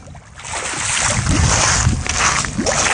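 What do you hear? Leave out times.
An American Pit Bull Terrier paddling and splashing through shallow water, in uneven surges of sloshing with two brief lulls.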